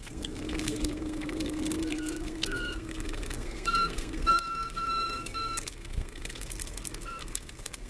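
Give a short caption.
Close-miked eating sounds: wet chewing and mouth smacking with many small clicks and crackles, as food is picked up and eaten with the fingers.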